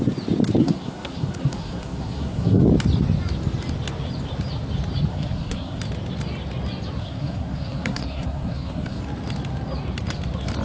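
Cooking oil poured from a bottle into a stainless-steel wok, a soft steady trickle, under a rhythmic high chirping that repeats several times a second. A louder, low, short burst of sound comes about two and a half seconds in.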